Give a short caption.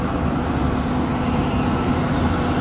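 Jet engines running on an airport apron.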